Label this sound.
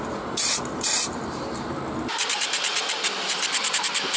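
spray can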